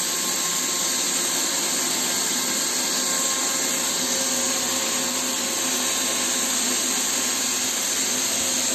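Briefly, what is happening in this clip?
Bosch PFS 5000 E paint spray system running steadily: its turbine blower feeds air down the hose to the spray gun, with the hiss of paint being atomised onto a wall.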